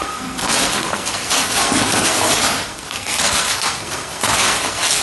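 Paper kites rustling and crackling as they are lifted and slid off a stack by hand, with a sharper papery flap just before four and a half seconds in.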